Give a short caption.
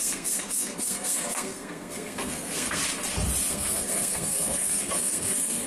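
A cloth wiping the floor of a kitchen cabinet.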